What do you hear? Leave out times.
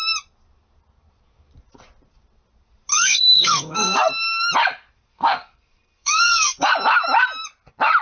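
Rubber squeaky toy ball being squeezed over and over, giving loud high-pitched squeaks in short runs.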